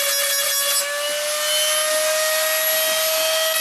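Dremel rotary tool with a sanding bit running at a steady high whine while grinding the glass back of an iPhone 8. A gritty rasp from the bit on the glass eases off about a second in, leaving the motor whine creeping slightly up in pitch, and comes back near the end.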